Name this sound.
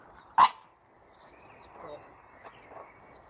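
dog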